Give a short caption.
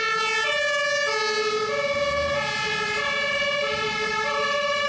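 German fire engine's two-tone Martinshorn siren, alternating steadily between a low and a high note, sounding for an emergency response.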